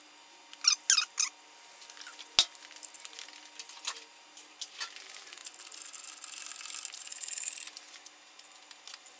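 Small metal clinks and rattles as steel nuts and washers are handled and fitted onto the studs of a transmission-to-engine adapter plate, with a few sharp separate clicks. About five seconds in comes a steady run of fast, fine clicking that lasts about two seconds.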